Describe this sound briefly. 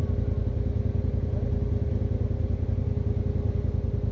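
Engine of a Polaris RZR Turbo side-by-side idling steadily, a fast, even low pulsing.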